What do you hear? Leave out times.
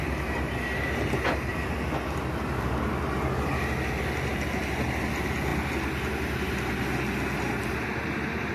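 Diesel engines of crawler excavators working hard under load, a steady heavy rumble with a faint high whine running through it.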